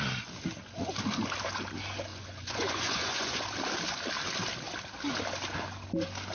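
Muddy water splashing and sloshing as a large fish is wrestled out of shallow mud by hand and thrashes, with a burst of wet splatter a few seconds in. A single sharp knock near the end.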